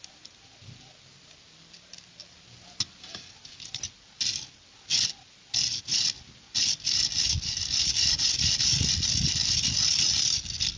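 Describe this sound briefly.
Small plastic building-brick toy vehicle being handled.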